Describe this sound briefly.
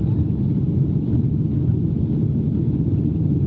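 Steady low rumble inside a jet airliner's cabin as it rolls along the taxiway: engine and rolling noise heard through the fuselage, even in level throughout.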